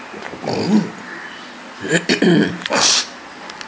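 A woman's voice between read passages: a soft breath or throat noise about a second in, then a brief muttered word or two near the middle.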